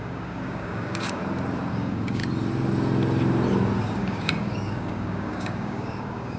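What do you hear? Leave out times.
Metal putty knife scraping and clicking on a smooth panel as plaster filler is spread into nail holes. A motor vehicle passes.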